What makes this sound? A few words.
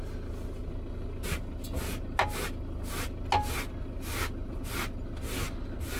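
brush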